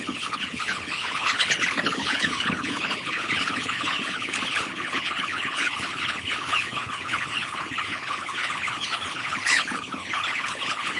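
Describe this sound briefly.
A large flock of month-old broiler chickens calling all at once, a dense, unbroken chorus of high-pitched cheeps.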